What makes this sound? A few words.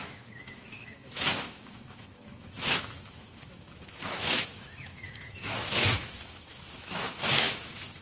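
pruning hook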